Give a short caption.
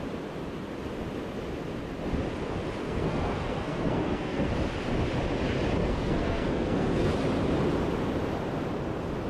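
Sea waves surging against the shore, with wind buffeting the microphone.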